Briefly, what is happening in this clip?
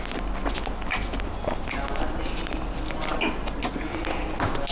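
Close-miked mouth sounds of eating: irregular wet clicks and smacks of chewing, with a drinking straw held in the mouth.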